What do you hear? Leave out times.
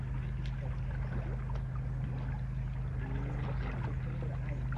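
Asian elephants swimming in a pond: water splashing and sloshing around them.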